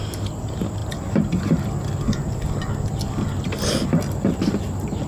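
Scattered small clicks and taps of people eating with their hands from plates, picking at fried salted fish and rice, with some chewing.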